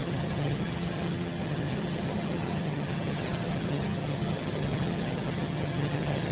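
Steady rumble of a tram running along the line, heard from inside the carriage. A faint high whine joins in about one and a half seconds in and fades out a couple of seconds later.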